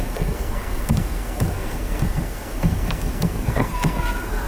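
A few separate computer keyboard keystrokes over a steady low hum, the clearest about a second in and a short cluster later on.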